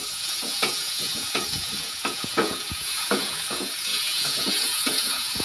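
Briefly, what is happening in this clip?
Chicken pieces sizzling in hot oil with a splash of soy sauce in a frying pan, stirred with a wooden spatula that scrapes and knocks against the pan at irregular intervals.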